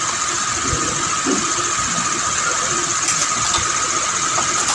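Steady room hiss with a faint high whine, broken by a few faint light clicks.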